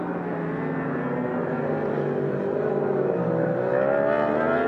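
Superbike racing motorcycles' four-stroke engines running hard on track, several at once. Their pitch falls about two-thirds of the way through, then climbs again as they accelerate.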